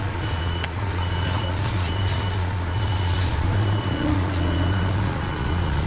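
A vehicle's reversing alarm beeping, a high tone repeating several times, over the steady low drone of its engine running.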